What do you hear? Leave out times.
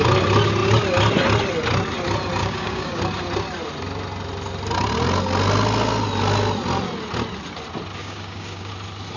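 JCB 3DX backhoe loader's diesel engine running and working the front loader, its note shifting as the machine moves and lifts.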